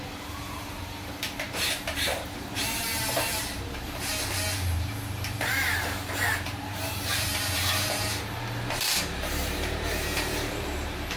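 Small battery-powered electric gear motors of a Huina RC excavator whining and grinding in short bursts as the boom and arm lift and the upper body swings, over a steady low hum. One sharp click comes about nine seconds in.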